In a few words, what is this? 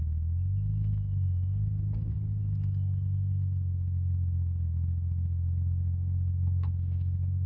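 car engine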